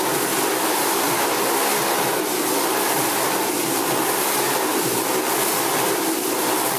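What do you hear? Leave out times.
Motorcycle engines running and revving continuously as the riders circle inside a steel mesh globe of death, the pitch wavering up and down without a break.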